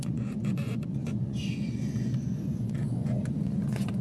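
Cabin noise aboard a taxiing Airbus A350: a steady low rumble, with scattered light ticks and a brief hiss about one and a half seconds in.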